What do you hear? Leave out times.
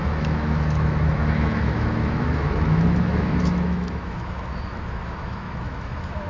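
A boat motor hums steadily.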